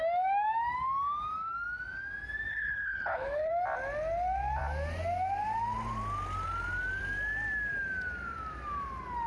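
Police car siren wailing in slow sweeps, each rising for about three seconds and falling again. It is broken twice, about two and a half and three and a half seconds in, by short blasts of a different tone, and a low rumble comes in around four and a half seconds in.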